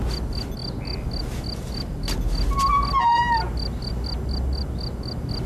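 Crickets chirping in a steady, even pulse of about four chirps a second. About halfway through comes one short, falling, voice-like call.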